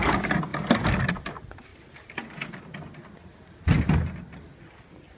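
A quick run of small mechanical clicks and rattles for about two seconds, a few scattered ticks, then a short thump with rustling about three and a half seconds in.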